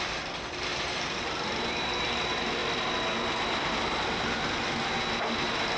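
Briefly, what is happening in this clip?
Flying-swing amusement ride machinery running with a steady mechanical rattle and whir.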